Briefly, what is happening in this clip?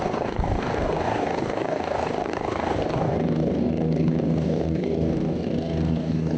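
Bell OH-58D Kiowa Warrior helicopter running.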